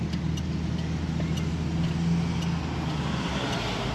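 A car engine running at a slow cruise, heard from inside the cabin as a steady low hum over a deeper rumble. The deepest part of the rumble drops away about three and a half seconds in.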